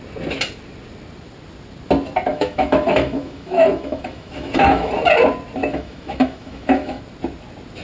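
A few light clicks of a screwdriver at the carburetor screws of a Tecumseh HSK70 small engine. From about two seconds in comes a run of metal clunks and rattles, loudest in the middle, as a sheet-metal heat box is fitted over the carburetor.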